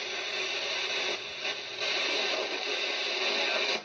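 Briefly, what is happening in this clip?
Radio static hiss from a spirit box sweeping through stations.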